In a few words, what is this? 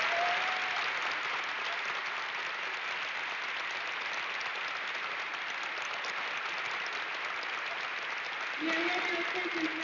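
applause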